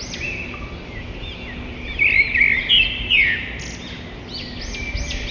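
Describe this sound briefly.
Birds chirping in repeated bursts of quick, high notes and short trills, with a faint steady hum underneath.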